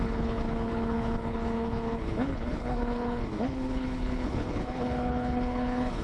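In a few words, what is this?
motorcycle engine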